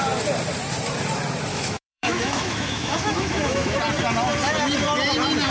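Chatter of a crowd of shoppers in a busy street market, several voices overlapping, over steady road traffic. The sound drops out completely for a moment about two seconds in.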